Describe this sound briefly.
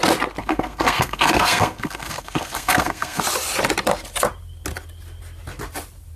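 Packaging being torn, crinkled and handled as a cardboard trading-card collection box with a clear plastic tray is opened.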